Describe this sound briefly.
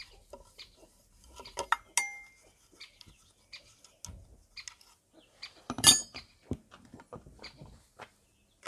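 Metal hand tools clinking and tapping against scooter engine parts (the aluminium crankcase and the kickstart gear and ratchet) during assembly. Irregular small clicks, with a few louder sharp knocks, one of which rings briefly.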